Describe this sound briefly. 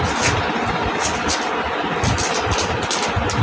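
Typing on a smartphone's on-screen keyboard: a quick, irregular series of faint taps and clicks over steady room noise.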